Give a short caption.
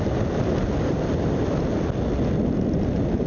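Loud, steady rush of air from wingsuit flight, buffeting the body-mounted camera's microphone.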